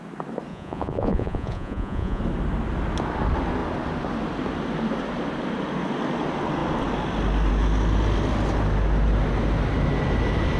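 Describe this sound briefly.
Wind buffeting the microphone, with road and traffic noise, as a small electric scooter rides along a city street.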